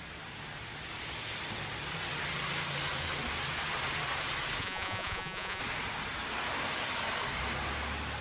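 Traffic on a wet road in rain: steady tyre hiss and spray under the rain, with a low engine hum beneath. The hiss swells louder through the middle, as vehicles pass, and eases toward the end.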